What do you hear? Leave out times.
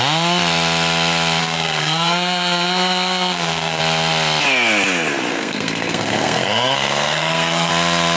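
Jonsered two-stroke chainsaw running at high throttle while cutting a log. Its pitch drops several times as the chain loads up in the wood and climbs back as it frees up between cuts.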